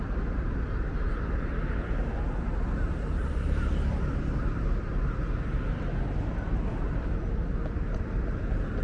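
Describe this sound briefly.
Steady outdoor city ambience: a continuous low traffic rumble with an even hiss over it.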